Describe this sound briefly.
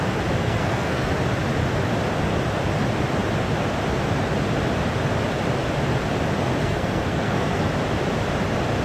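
Steady rush of river water pouring over a low concrete weir.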